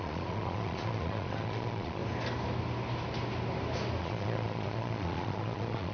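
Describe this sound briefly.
Hong Kong MTR train running: a steady low rumble and hum with a few faint clicks.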